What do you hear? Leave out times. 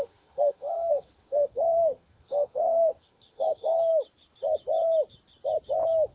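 Spotted dove cooing.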